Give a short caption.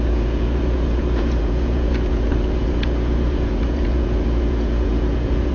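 Steady low electrical hum over a constant hiss.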